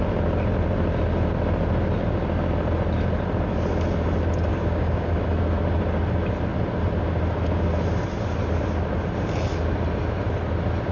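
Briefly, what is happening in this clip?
Steady low vehicle rumble heard from inside a car's cabin.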